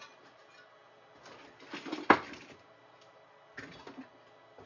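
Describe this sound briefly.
Tools and small metal parts being picked up and set down on a workbench, with the long metal casing of a heat pillar heater shifted across it: scattered clicks, clatters and scrapes.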